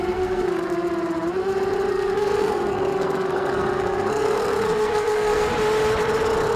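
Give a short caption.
FPV quadcopter's brushless motors and propellers whining steadily, heard through the on-board camera.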